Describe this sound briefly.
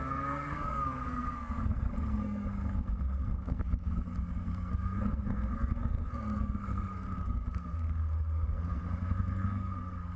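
Racing kart engine heard from onboard, its pitch rising as it accelerates out of corners and dropping back under braking several times, with a steady low rumble underneath.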